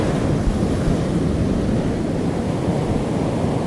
Komos Beach, Festos, Greece - Waves on Komos
During a windy night, the sound of the waves was captured. Due to the length of the beach there is a slight reverbation, as you can listen to the wave reaching the shore in tdifferent timings.
13 August 2017, ~02:00